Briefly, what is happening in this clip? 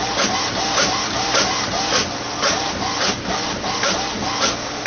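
Desktop all-in-one printer printing a page.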